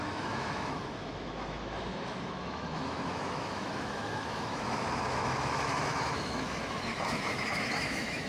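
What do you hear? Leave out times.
Heavy diesel engines of top-lift container forklifts running under work.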